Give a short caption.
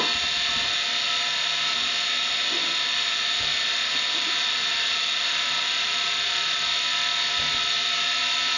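Seagate ST9235AG 2.5-inch laptop hard drive spinning: a steady high-pitched whine made of several fixed tones.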